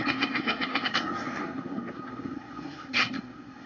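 Fast, evenly repeated drumbeats, about ten a second, that thin out and fade after the first second. They are heard as video playback relayed through a video call.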